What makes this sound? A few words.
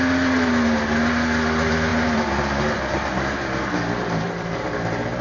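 vehicle engine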